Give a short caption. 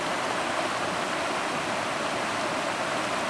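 Steady rushing of water in a shallow rocky stream.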